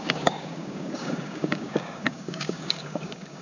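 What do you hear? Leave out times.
Steady hiss of a running stream.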